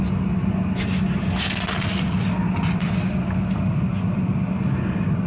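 Pages of a printed paper exam booklet being turned: a faint papery rustle, strongest one to two seconds in, over a low steady hum.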